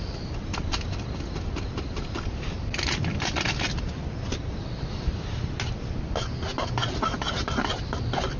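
Clicks, light knocks and scrapes of camp cookware and utensils being handled, in two short flurries: one about two and a half seconds in and a longer one from about six and a half seconds in.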